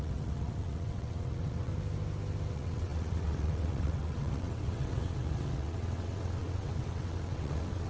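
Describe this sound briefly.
Tractor-driven NJT multicrop thresher running steadily under load as crop stalks are fed in, together with the tractor engine powering it: a loud, continuous low hum that swells slightly now and then.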